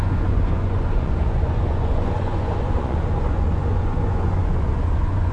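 Inside the cab of a 1993 Ford F-150 with its 300 cubic-inch inline-six, cruising at a steady speed: a steady low engine and drivetrain drone over tyre noise on a gravel road.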